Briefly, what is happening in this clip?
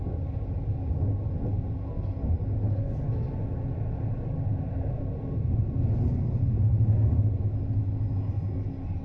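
HF 11 AC tram running along the track: a steady rumble of wheels and drive.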